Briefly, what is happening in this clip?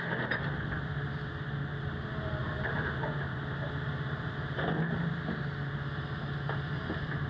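Hitachi ZX350LC-3 excavator's diesel engine running steadily as the hydraulic boom and bucket are moved and set down on the gravel, with a few short knocks from the bucket and linkage.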